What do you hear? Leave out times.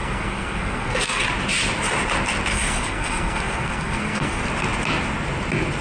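Hands scooping and pressing dry potting soil into a plastic pot, heard as irregular bursts of rustling and scraping.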